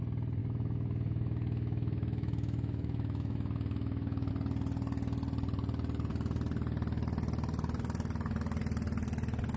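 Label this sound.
boat engine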